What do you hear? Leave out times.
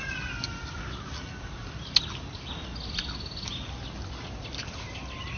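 Outdoor rural ambience: a steady low rumble, with several short rising-and-falling animal calls, a few high bird chirps, and scattered sharp clicks.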